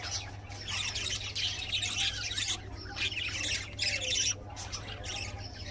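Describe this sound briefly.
Several budgerigars chattering continuously, a dense overlapping mix of quick chirps, warbles and squawks, louder in stretches. A steady low hum runs underneath.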